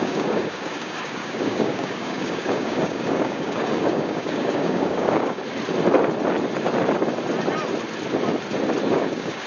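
Indistinct voices over a steady outdoor background noise, with no clear ball strikes standing out.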